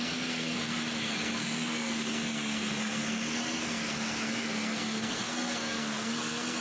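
Pro Stock pulling tractor's turbocharged diesel engine running flat out under full load as it drags the weight sled, holding one loud, steady pitch with a dense turbo and exhaust hiss over it.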